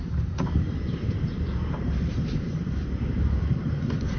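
Steady low rumble of background noise with a faint click about half a second in; the cook puts the noise down to a funeral next door.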